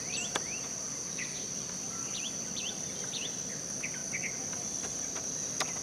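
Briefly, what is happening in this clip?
Insects trilling in one steady, high-pitched, unbroken tone, with many short, high chirps scattered through it and a few sharp clicks.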